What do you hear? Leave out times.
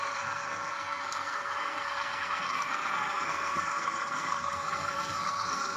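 Model diesel locomotive running on a layout.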